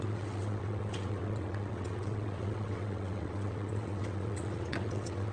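Room tone: a steady low hum, with a few faint light clicks of small items being handled on the counter.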